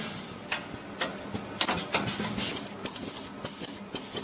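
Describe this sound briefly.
Automatic lock-cylinder assembling and pressing machine at work, making a busy, irregular clatter of sharp clicks and knocks as it assembles and presses the components into the cylinder.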